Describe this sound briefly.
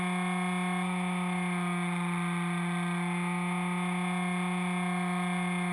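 Electric motor and propeller of a foam RC plane, heard from a camera mounted on the plane, whining steadily in flight with rushing air noise.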